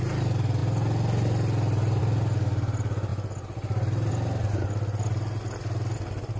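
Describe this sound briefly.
Hero motorcycle engine running.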